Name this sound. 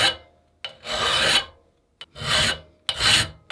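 hand file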